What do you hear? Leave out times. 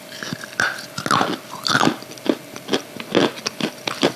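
Close-miked biting and chewing of a wet grey clay cube: a run of crisp crunches and softer chews.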